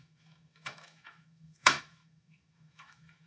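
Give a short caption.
Computer cables being unplugged from a motherboard: scattered faint rustling and plastic clicks of ribbon-cable and power connectors being worked loose.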